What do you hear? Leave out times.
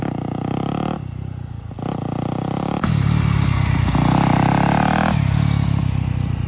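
Yamaha dirt bike engine running, with the throttle blipped several times so that the revs rise and fall again.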